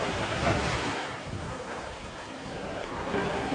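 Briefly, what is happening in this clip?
Wind buffeting the microphone over the wash of surf on a pebble beach.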